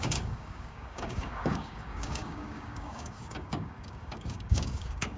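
18 mm snap-off utility knife cutting through a polycarbonate greenhouse sheet along the metal frame: an irregular run of scraping and clicks as the blade drags through and the sheet flexes.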